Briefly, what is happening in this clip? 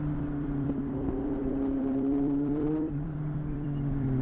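Inline-four sport motorcycle engine pulling steadily on the road, its pitch rising slightly.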